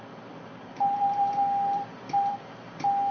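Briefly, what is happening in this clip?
Very slow Morse code (CW) from a ham radio on 432 MHz moonbounce: a single steady tone of about 800 Hz keyed on and off in long dashes and shorter dots.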